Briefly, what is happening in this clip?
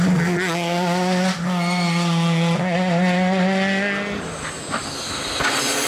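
Rally car engines at full throttle, revving hard and shifting up through the gears as several cars pass in turn.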